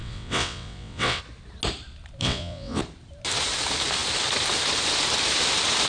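A blade chopping into a green bamboo stem at its base: five sharp, evenly spaced strokes about 0.6 seconds apart. Then, from about halfway, a loud steady rustling of bamboo leaves as a stem falls through the foliage.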